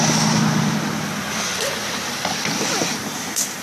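A low, steady motor-vehicle engine hum that fades out about one and a half seconds in, followed by a few sharp clicks.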